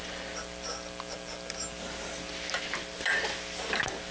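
A few small clicks and taps of metal test probes being set on the pins of an amplifier circuit board, the sharpest about four seconds in, over a faint steady hum.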